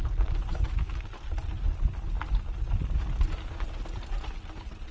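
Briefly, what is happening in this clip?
Mountain bike descending a rough dirt trail, heard from a GoPro on the rider: a steady low rumble of wind and tyres with many quick clicks and rattles from the bike over the rough ground.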